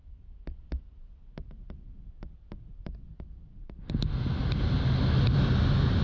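Passenger-jet cabin noise: a low steady rumble with scattered light clicks. About three and a half seconds in, a much louder rushing noise with a low hum sets in suddenly and holds.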